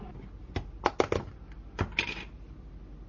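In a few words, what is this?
scoop on glass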